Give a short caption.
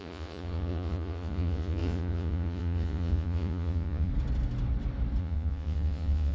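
An old vehicle's engine and road noise while driving, heard from inside the cab as a steady low drone.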